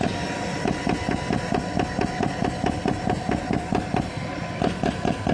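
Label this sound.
CNC cutter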